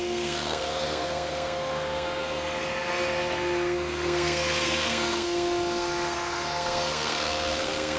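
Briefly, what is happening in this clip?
Eachine Novice-I 75 FPV whoop's small brushless motors and ducted propellers whining in flight.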